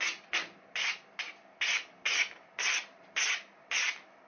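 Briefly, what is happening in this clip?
Sharpened kitchen knife slicing through a glossy magazine page, a paper test of the edge.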